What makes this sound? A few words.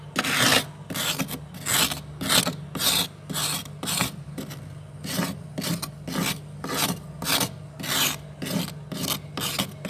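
frost scraping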